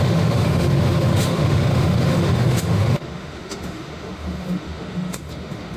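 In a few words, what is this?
boiling water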